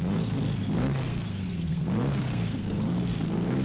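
Air-cooled VW flat-four in a drag-race Beetle, running loud with repeated throttle blips, its pitch rising and falling several times.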